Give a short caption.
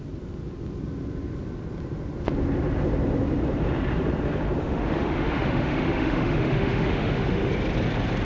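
The radial engines of a four-engined Martin M-130 Clipper flying boat droning as it flies past, on an old, hissy film soundtrack.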